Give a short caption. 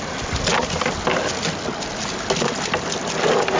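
Live whiteleg prawns and a mesh net being emptied into a plastic crate: scattered sharp clicks and crackles of prawns flicking against the plastic and each other.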